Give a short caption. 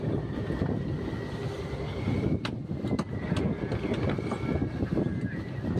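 Fishing boat's engine running loudly, with a steady high whine that wavers slightly in pitch above it. A few sharp clicks cut through.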